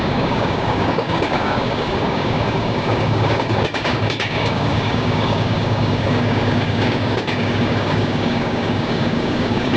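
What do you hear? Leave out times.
Sealdah Duronto Express passenger coach running along the track, heard from its open doorway: a steady rumble of wheels on the rails with the clickety-clack of rail joints.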